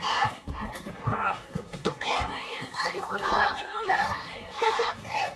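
A group of children and adults talking and calling out over one another during play, with a few short sharp taps among the voices.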